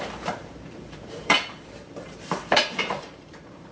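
A few sharp clicks and clatters of a small cardboard box and the plastic items inside it being handled and opened, the loudest about one and a half seconds in.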